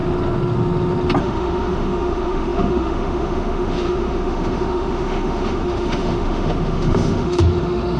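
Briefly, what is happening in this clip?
Lorry's diesel engine running steadily at low revs while the truck manoeuvres slowly.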